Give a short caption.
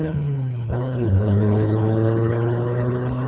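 1995 Peugeot 306 widebody rally car's engine, heard from inside the cabin.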